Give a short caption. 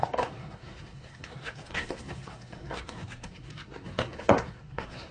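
Scattered taps, clicks and knocks of small objects being handled.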